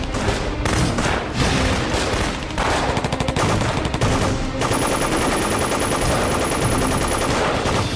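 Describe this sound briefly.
Dense battle gunfire: light machine guns firing rapid, sustained bursts, shots following each other too fast to count.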